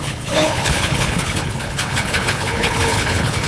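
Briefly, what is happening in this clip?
Freight train's boxcars rolling past close by: a steady rumble with a rapid clatter of steel wheels on the rails and a few brief squeals.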